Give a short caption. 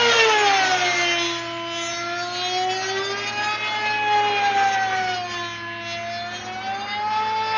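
The tuned-pipe engine of a high-speed RC delta-wing model plane running at high revs, a high whine whose pitch rises and falls several times as the plane passes and turns overhead.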